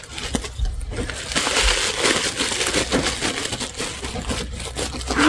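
Tissue-paper wrapping crinkling and tearing as it is pulled off a small toy figure, faint and busiest in the middle. A short hummed voice sound near the end.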